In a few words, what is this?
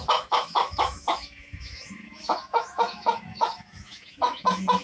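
chicken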